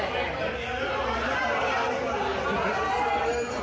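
Indistinct chatter: several voices talking at once, with no clear words.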